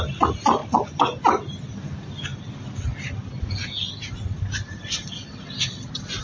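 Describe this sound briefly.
Chicken clucking.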